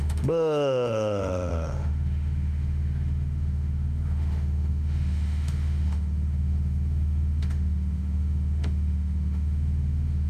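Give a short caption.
A modified BMW E36 325i straight-six idling steadily through a Supersprint exhaust, with a few light clicks from the convertible soft top being folded back by hand.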